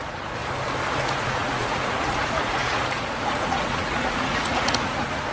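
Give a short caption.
Steady wash of choppy harbour water.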